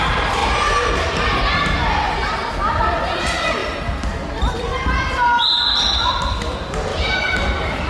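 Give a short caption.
Children's voices calling and shouting during a dodgeball game in a sports hall, with a ball bouncing and smacking on the floor. A short, high whistle blast.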